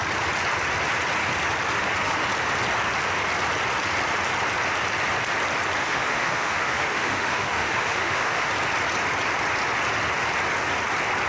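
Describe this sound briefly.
Audience applauding steadily.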